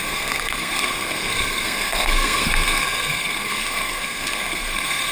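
Class IV whitewater rapids rushing steadily around a kayak. There is one sharp knock about half a second in, the loudest sound, and a couple of smaller knocks a second or two later, from the paddle and spray striking the boat and camera.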